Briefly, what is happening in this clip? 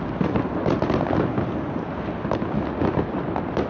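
Many fireworks going off at once: irregular sharp bangs and crackles of bursting shells and firecrackers over a steady din of further-off ones.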